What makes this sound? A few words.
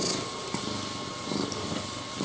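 cat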